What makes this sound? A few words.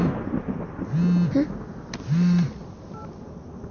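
thunder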